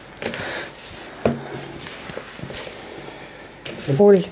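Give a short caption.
Hands kneading a sticky herb-filled dough in a plastic bowl: soft squishing and rubbing with scattered small knocks of the bowl.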